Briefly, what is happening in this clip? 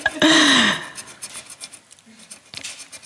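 A coin scratching the coating off a Triss scratch-off lottery ticket: a few short scrapes.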